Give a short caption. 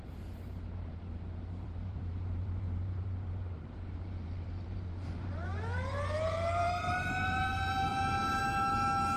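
Drawbridge warning siren.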